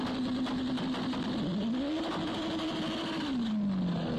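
Turbocharged B20 VTEC four-cylinder of a drag-race Honda Integra revved and held at a steady high pitch, dipping briefly, then revved higher and held flat again before the revs fall away near the end.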